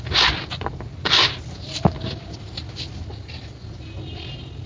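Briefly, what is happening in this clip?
Hands crunching and pressing damp grey grainy dirt.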